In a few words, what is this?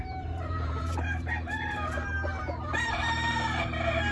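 chicken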